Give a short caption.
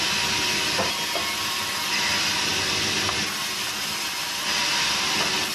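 Sawmill band saw cutting boards from a log slab: a loud hissing rasp of the blade in the wood.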